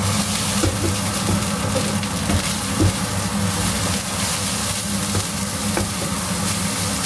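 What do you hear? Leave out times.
Beef fried rice sizzling in a nonstick wok while a silicone spatula stirs and pushes it around, with a few small scraping clicks. A steady low hum runs underneath.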